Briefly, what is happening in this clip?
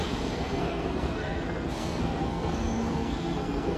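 New York City subway train in the station.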